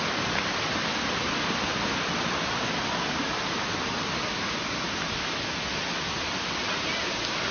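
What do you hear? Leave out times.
Steady rush of falling water from a small stone weir and a rocky waterfall, an even hiss with a few faint clicks.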